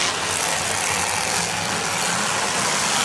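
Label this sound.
car engine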